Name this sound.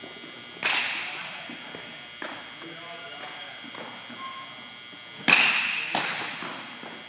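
baseball glove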